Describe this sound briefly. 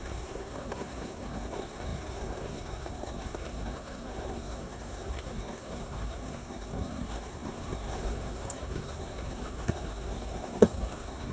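Pot of food simmering, a steady bubbling, with a few sharp clicks.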